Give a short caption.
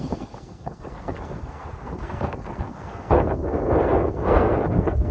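Wind buffeting the microphone outdoors, in irregular gusts.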